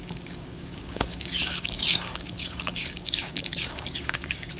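Small dog nibbling and chewing a piece of raw apple from a hand: faint, crackly crunching with small clicks, loudest about one and a half to two seconds in.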